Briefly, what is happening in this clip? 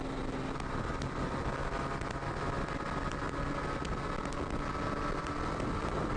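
Motorcycle engine running at steady cruising speed, heard from the rider's seat with wind rush on the microphone.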